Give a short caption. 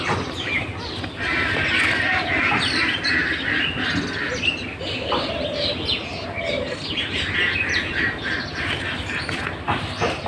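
Birds chirping and twittering in a busy chorus.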